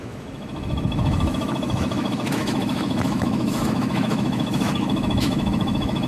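Vacuum pump of a maple sap tubing system running steadily, a constant mechanical hum with a faint whine, starting about half a second in.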